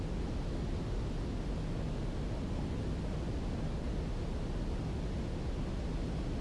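Steady rushing of river water, an even hiss over a low rumble, turning brighter near the end.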